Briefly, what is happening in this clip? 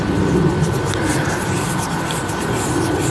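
Thumb and fingers rubbing soil off a 1944 silver shilling: a soft, scratchy rubbing of skin and grit on the coin.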